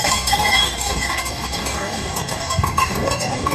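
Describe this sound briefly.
A herd of goats walking past with their neck bells clanking and ringing continuously, and goats bleating among them.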